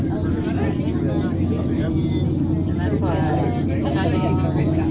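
Steady low hum and rumble inside an aerial tramway cabin as it runs along its cables, with passengers talking in the background.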